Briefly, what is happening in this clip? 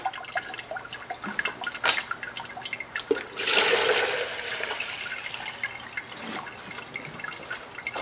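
Water poured from a plastic jug splashing over tumbled rocks and ceramic tumbling media in a mesh sieve and draining into a bucket below, as the wet rocks are rinsed of grit slurry after a 120/220 silicon carbide stage. The pour comes in surges.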